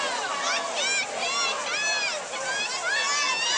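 Football crowd yelling and cheering, many voices overlapping in shouts that rise and fall in pitch, with no words coming through clearly.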